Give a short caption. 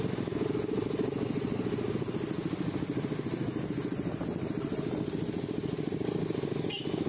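KTM Duke single-cylinder motorcycle engine running while riding, its note rising and falling with the throttle, mixed with the engines of other motorcycles close ahead.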